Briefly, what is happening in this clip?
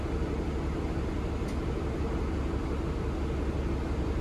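Steady cabin noise inside a Nova Bus LFS city bus: the Cummins L9 diesel engine runs with a deep continuous rumble and a steady drone, without clear revs or gear changes.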